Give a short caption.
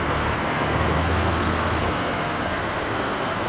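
Steady rushing noise, with a truck's diesel engine droning low beneath it as it labours slowly across mud and rubble.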